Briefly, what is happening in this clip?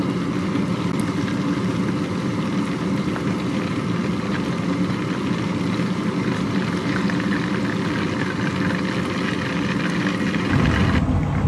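Chicken karaage pieces deep-frying in hot oil: a steady sizzle and crackle of bubbling oil.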